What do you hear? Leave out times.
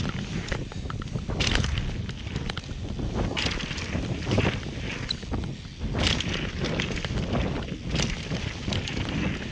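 Mountain bike descending a dirt downhill trail at speed: heavy wind rush on the camera microphone over the rumble of tyres on dirt, with frequent sharp clatters from the bike over bumps and jumps.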